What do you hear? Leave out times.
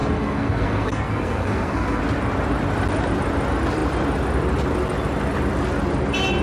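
Steady city street traffic noise.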